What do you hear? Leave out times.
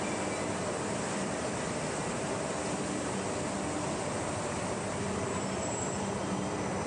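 Particleboard production-line machinery running steadily.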